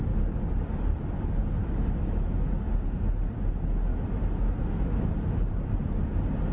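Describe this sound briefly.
Steady road noise of a car driving at highway speed through a road tunnel: an even rumble of tyres and engine, heaviest in the low end, with no let-up.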